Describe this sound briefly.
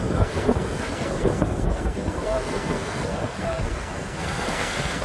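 Bow wave and spray rushing and splashing along the hull of a sailing yacht driving through chop, with wind buffeting the microphone.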